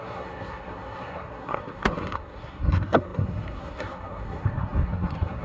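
Steady outdoor background noise, with two light knocks about two and three seconds in and an uneven low rumble through the second half.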